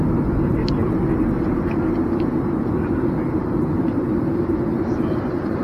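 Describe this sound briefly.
Airliner cabin noise: a steady low rumble with a steady hum running through it, heard from inside the passenger cabin, with a faint tick now and then.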